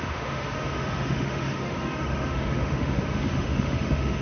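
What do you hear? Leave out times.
A sailboat's inboard engine running steadily under way, a low hum.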